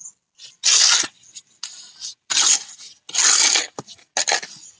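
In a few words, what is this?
trowel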